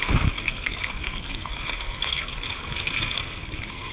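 Choppy bay water lapping and splashing against a surfboard right by the camera, a low irregular wash with small slaps, and a couple of soft knocks just after the start.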